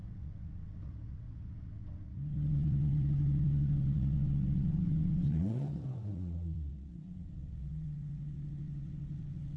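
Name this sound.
car engine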